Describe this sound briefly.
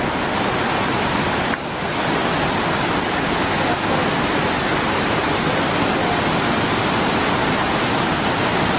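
River white water rushing over rock ledges in rapids and a small cascade.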